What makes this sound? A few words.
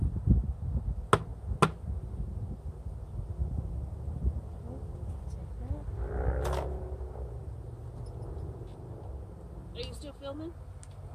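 wind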